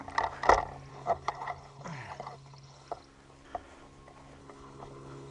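Knocks and rustling from the camera being handled and turned in the first second or so, then a steady low hum with faint outdoor sounds.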